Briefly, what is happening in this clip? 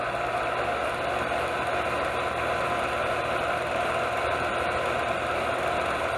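Film projector running.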